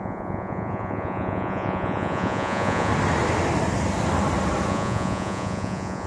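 A car passing close by on an asphalt road: tyre and road noise swells, is loudest near the middle and fades away, over a steady low hum of more distant traffic.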